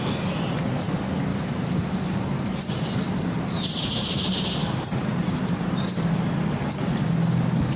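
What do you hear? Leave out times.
Looped birdsong track.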